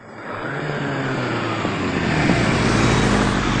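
Motorcycle engines running as two bikes ride toward the listener, the sound growing louder. A man shouts "Holi" just at the end.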